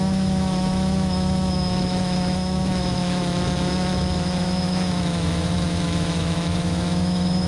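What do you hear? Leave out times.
Blade 350 QX quadcopter's electric motors and propellers whining steadily as heard from the onboard camera, the pitch drifting up and down with throttle changes.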